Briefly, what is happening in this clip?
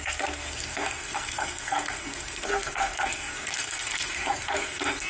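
Minced garlic sizzling and crackling in hot oil in a nonstick frying pan alongside browned ground pork, stirred with a metal spoon that scrapes over the pan.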